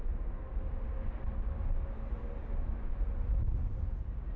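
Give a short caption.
Jet engines of a wide-body airliner passing close by: a loud, steady low rumble.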